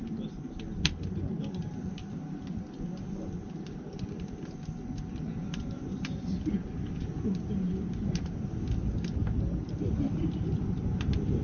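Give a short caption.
Wood fire crackling.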